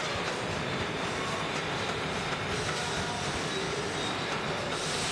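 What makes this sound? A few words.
subway train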